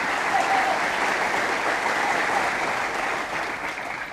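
Studio audience applauding, dying away near the end.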